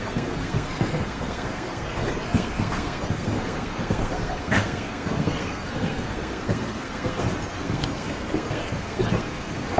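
Soft, irregular footsteps walking across the floor of a wooden covered bridge, over a steady background hiss, with one sharper click about halfway through.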